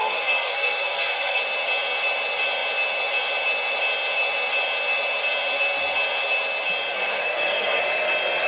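Steady turbine whine and hiss from the sound system of a Lionel O-gauge PRR S2 steam-turbine locomotive. A held multi-note tone cuts off just after the start.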